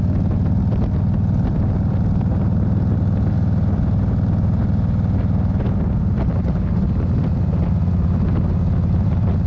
The Circuit Office, Oliver's Mount, Olivers Mount, Scarborough, UK - a lap of oliver's mount ...
a lap of oliver's mount ... on a yamaha xvs 950 evening star ... go pro mounted on sissy bar ... re-recorded from mp4 track ...